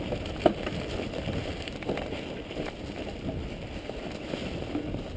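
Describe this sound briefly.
Mountain bike ridden fast along a dirt and grass trail: tyres rolling and crackling over the ground, the bike rattling with scattered clicks over bumps, and uneven wind rumble on the action camera's microphone.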